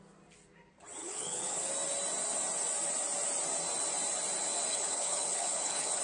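Electric paint spray machine switched on about a second in: its blower motor whines up to speed and then runs steadily, with a high hiss of air as black paint is sprayed from the gun.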